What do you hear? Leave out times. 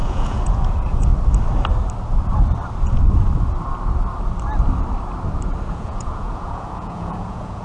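Close handling noise while a hooked trout is played on a spinning reel.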